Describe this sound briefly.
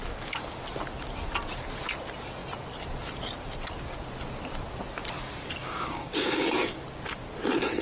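Close-up eating sounds.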